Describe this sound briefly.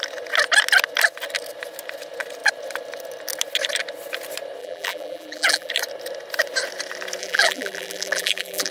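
Workbench handling noise: irregular clicks, knocks and scrapes as wooden frame parts, pliers and a blender motor are handled and the motor is wired and fitted into the wooden frame, over a steady hum.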